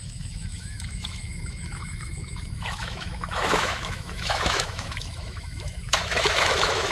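People wading through shallow muddy water. Two short surges of splashing come about three and a half and four and a half seconds in, then steady churning splashes start about six seconds in as they push forward through the water.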